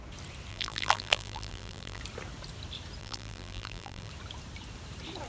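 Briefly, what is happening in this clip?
A hooked fish thrashing and splashing at the water's surface.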